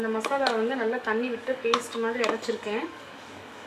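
A woman speaking, with a single sharp click near the end.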